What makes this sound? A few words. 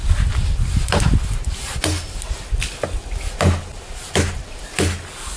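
wood chopping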